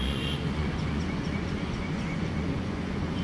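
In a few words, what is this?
traffic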